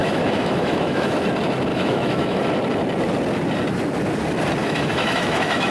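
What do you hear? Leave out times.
A heavy snow-clearing machine's engine runs steadily and loudly.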